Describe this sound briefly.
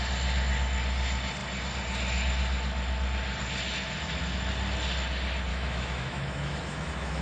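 Union Pacific Big Boy 4014, a 4-8-8-4 articulated steam locomotive, working past with a short test train.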